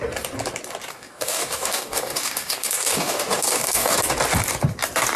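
Plastic zip-top bag crinkling and rustling as it is handled and pressed shut along its seal, with a brief dropout about half a second in.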